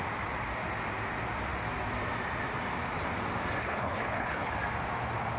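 Steady outdoor background rumble, an even noise with no distinct events.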